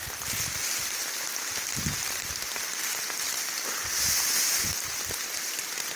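Steady rain falling on gravel, with scattered drops striking close by. A louder hiss swells briefly about four and a half seconds in.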